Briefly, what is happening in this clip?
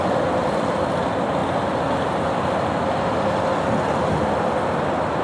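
Max IV 6x6 amphibious ATV's engine running steadily as it drives through deep swamp water.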